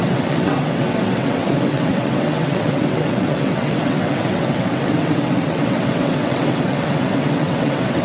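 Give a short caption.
A steady whirring hum and hiss.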